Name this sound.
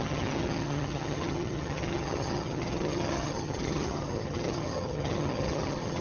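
kart engine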